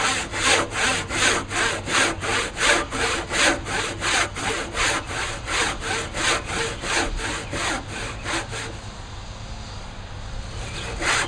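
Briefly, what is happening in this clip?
Hand saw crosscutting a wooden sill beam. Short, uneven strokes start the cut.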